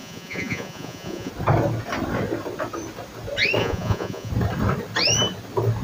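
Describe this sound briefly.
Canaries and finch hybrids in an aviary giving short calls.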